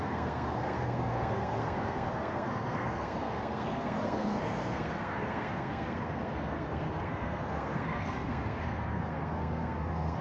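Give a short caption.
Steady road traffic noise from cars and a bus passing on a multi-lane highway, with a low engine hum.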